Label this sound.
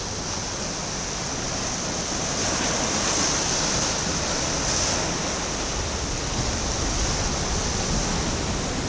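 ocean waves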